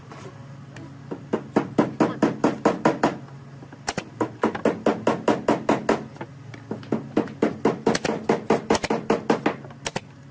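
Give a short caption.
Pneumatic brad nailer firing nails into a wooden headboard board.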